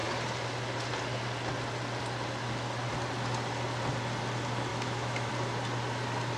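Oil sizzling steadily in a stainless frying pan of onions and smoked herring as cubed raw eggplant is tipped in, over a steady low hum.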